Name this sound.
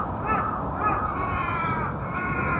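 crow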